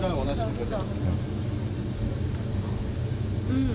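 Steady low rumble of street background noise, with short bits of speech in the first second and again just before the end.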